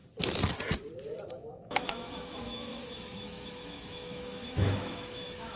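A short burst of rustling and crunching handling noise, then two sharp clicks about one and a half seconds in. After that comes a steady room hum, with a soft low thud about four and a half seconds in.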